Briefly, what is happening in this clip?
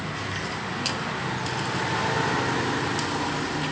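Steady road-traffic and vehicle engine noise.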